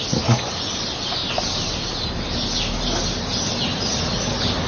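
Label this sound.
bird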